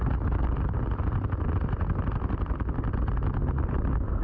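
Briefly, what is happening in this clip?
Racing kart's engine running at low speed, heard from a camera mounted on the kart, with wind noise on the microphone.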